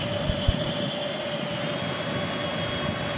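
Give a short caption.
Radio-controlled excavator's electric motors running with a steady whine as the machine works.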